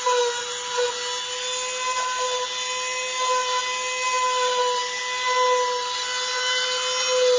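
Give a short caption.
Small high-speed power tool running with a steady high whine, its pitch wavering slightly as it bears on the work, over a rasping grinding noise.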